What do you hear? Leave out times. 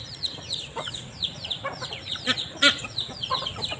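A flock of young chickens feeding on scattered grain, peeping continuously in a dense run of short high downward chirps, with frequent short clucks mixed in.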